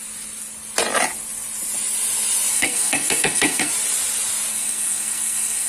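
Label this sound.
frying food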